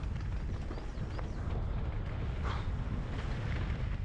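Wind buffeting a helmet-mounted camera's microphone as a mountain bike descends a rocky gravel trail at speed, a steady low rumble with tyres running over loose stones and scattered knocks and rattles from the bike.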